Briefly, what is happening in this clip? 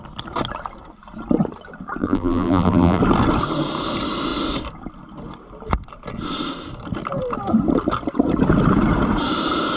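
Scuba diver breathing through a regulator underwater.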